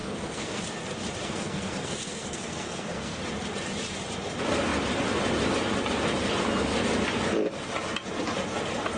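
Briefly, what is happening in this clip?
Rice poured into a large aluminium pot of bubbling broth, with a steady rush.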